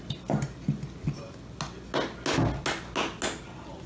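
Plastic glue bottle being squeezed hard over a glass bowl to force out the last of the glue: a dozen or so sharp, irregular clicks and taps, loudest in a quick run about two to three and a half seconds in.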